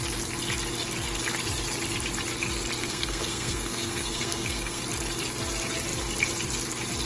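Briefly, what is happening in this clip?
Breaded chicken tenders pan-frying in hot oil: a steady sizzle, with a few light clicks of metal tongs as the pieces are turned.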